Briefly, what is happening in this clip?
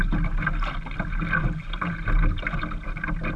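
Water lapping and sloshing against a small wooden sailing dinghy's hull in light air, with wind rumble on the microphone and scattered light knocks from the boat.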